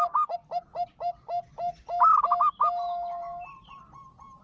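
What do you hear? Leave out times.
Dove singing: six repeated cooing phrases, each opening with a few loud notes and running into a quick series of short lower coos, with a steady whistle-like tone between the phrases.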